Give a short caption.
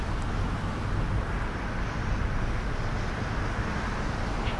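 A car driving along a snow-covered road, heard from inside the cabin: a steady low rumble of engine and tyre noise.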